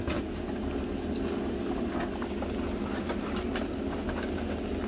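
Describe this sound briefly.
JCB backhoe loader's diesel engine running steadily under digging load, with the backhoe bucket scraping into rocky soil and scattered knocks and clatter of stones.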